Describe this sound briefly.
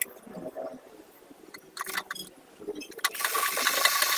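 Electric sewing machine stitching a seam.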